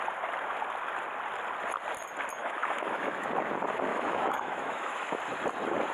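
Sea water sloshing and splashing against shore rocks: a steady rush of surf with scattered small splashes and clicks.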